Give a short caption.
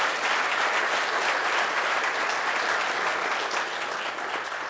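Audience applauding.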